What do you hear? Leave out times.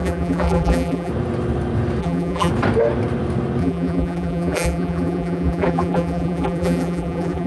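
Scattered knocks and clicks of kitchen cupboard doors and items being handled, over a steady low hum.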